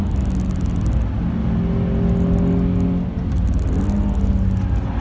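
Nissan 350Z's 3.5-litre V6 heard from inside the cabin, pulling on track over a heavy rumble of road and tyre noise. The engine note holds steady, drops away briefly a little past three seconds in, then picks up again.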